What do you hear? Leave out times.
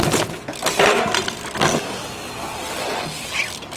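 BMX bike riding a concrete skatepark bowl: tyres rolling on the concrete with several sharp knocks and clanks of the bike hitting the ground.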